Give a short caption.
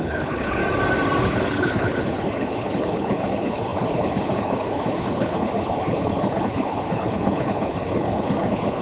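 Electric-hauled express of ICF passenger coaches passing at speed, with the rush of wheels on rail and a steady clickety-clack over the rail joints.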